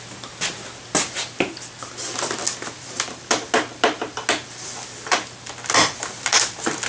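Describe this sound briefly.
Small screwdriver tightening the wing-mounting screws on an RC airplane: irregular sharp clicks and ticks as the driver tip works the screw heads and the hand shifts on the wing.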